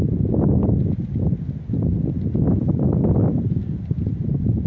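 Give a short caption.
Wind buffeting the microphone.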